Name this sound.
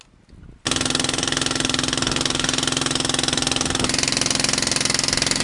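boat engine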